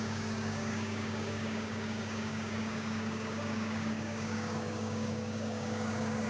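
Loud, steady machine drone with a constant low hum, from engines running on an airport apron.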